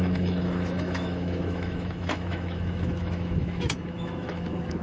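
A steady low engine hum, like an idling vehicle, with a few sharp clicks, the loudest about four seconds in.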